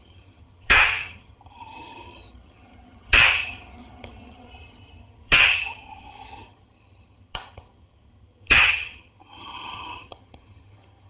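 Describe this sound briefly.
Tok sen wooden hammer striking a wooden stake held against a man's back, giving sharp wooden knocks.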